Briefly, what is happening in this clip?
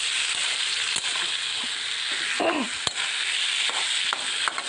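Fish pieces sizzling steadily in hot oil in a kadai while a metal spatula scrapes and knocks against the pan as they are stirred.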